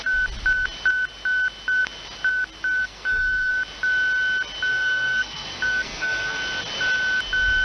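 Slow Morse code (CW) from a shortwave propagation beacon heard through a receiver: a single high beep tone keyed on and off in dots and dashes over steady band hiss.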